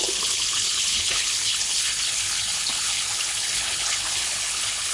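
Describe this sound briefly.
Kitchen tap running steadily into a stainless steel bowl in a steel sink while pieces of dried herring (migaki nishin) are rinsed and rubbed by hand to wash off the rice bran, water splashing. A few sharp knocks and clinks come through now and then.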